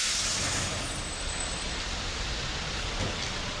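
A sudden loud burst of noise as the title graphic appears, fading within about a second, then a steady hiss.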